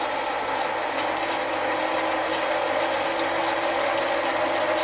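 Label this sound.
lathe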